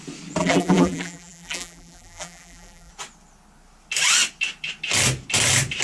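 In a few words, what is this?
tools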